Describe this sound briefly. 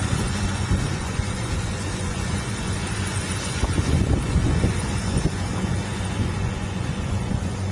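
Kubota DC-60 rice combine harvester's diesel engine running steadily as it cuts the rice, a steady low drone under a wash of machine noise.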